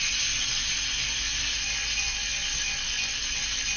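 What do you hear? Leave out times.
Power drill running steadily as its twist bit cuts through the head of a diecast metal rivet post on a toy car's baseplate, drilling the head off so the base can come away.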